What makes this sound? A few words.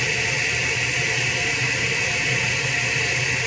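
hair dryer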